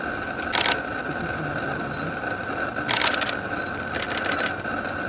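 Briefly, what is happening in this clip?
Camera shutters firing.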